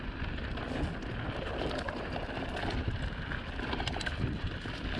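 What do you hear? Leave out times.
Wind rushing over the microphone and the steady rumble and rattle of a mountain bike riding fast downhill over a rough trail.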